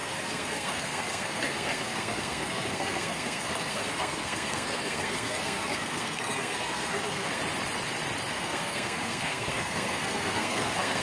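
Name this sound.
rain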